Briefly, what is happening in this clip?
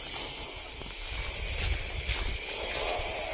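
Forest ambience dominated by a steady high-pitched hiss that swells and fades. Under it a chainsaw runs faintly in the distance.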